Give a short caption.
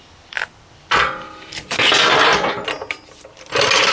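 Metal tool work on steel: scattered clicks and clanks.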